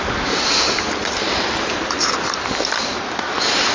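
Handheld butane gas torch hissing as its flame is played on dry grass tinder, with the catching grass and twigs giving several sharp crackles.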